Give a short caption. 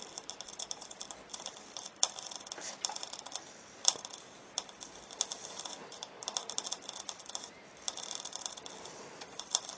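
Irregular crackling and spitting of a tin can lid's metal burning under a 100 W blue diode laser beam, sparks spattering off the spot.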